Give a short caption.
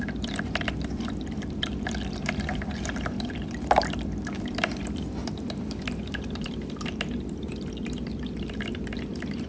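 Cat Mate pet fountain running: water trickling and dripping down its spout into the lower bowl over the steady low hum of its mains-powered pump.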